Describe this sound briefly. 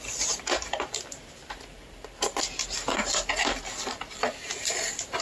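Plastic toy packaging and tape being handled and pulled apart: irregular crackles, rustles and short tearing sounds as a cardboard display background is worked out of its plastic tray.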